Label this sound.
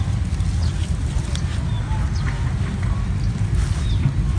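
bamboo trap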